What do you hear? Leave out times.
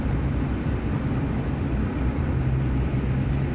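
Steady low rumble of street traffic, an even background drone with no distinct events.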